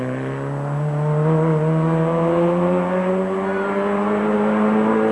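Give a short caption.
Rally car engine driven hard on a stage.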